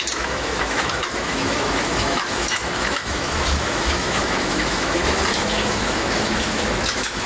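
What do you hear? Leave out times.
Steady crackling, sizzling noise with many small clicks scattered through it.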